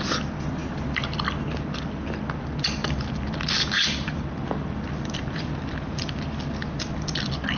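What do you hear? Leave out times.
Close-miked chewing and biting of chicken feet, with scattered sharp crunches and mouth clicks.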